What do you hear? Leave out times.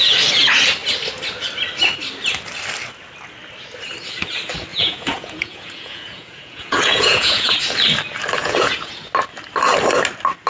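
A metal spoon stirs steaming spinach in an aluminium pressure cooker, making a rapid run of clatters and knocks against the pot.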